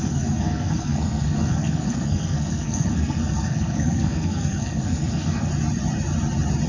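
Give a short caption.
Steady low rumble of a car idling, heard inside the cabin.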